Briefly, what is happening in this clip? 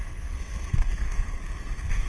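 Wind rumbling on the camera microphone while skiing downhill on rock skis, under the hiss of the skis sliding over snow, with a few faint short scrapes.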